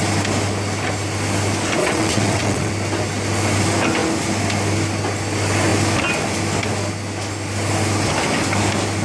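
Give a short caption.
Stahl BL 200 hardcover book production line running, a steady mechanical clatter and whir.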